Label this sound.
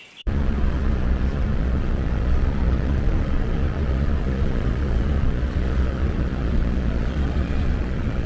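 traffic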